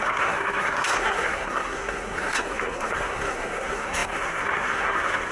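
Skis sliding over wet snow with a steady hiss, three sharp clicks about a second and a half apart, and a faint low hum underneath.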